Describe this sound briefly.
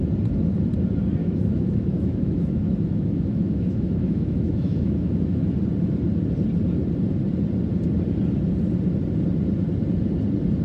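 Steady, loud engine and airflow noise heard inside the cabin of a Boeing 737 in flight after takeoff, a deep even roar with no change in pitch.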